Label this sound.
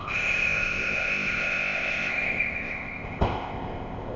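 buzzer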